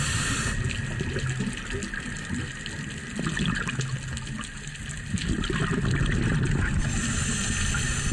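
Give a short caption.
Scuba diver breathing underwater through a regulator.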